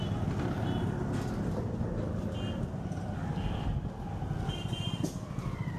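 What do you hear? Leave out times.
Street traffic: engines of passing motor scooters and other vehicles running in a steady drone, with vehicle horns honking several times.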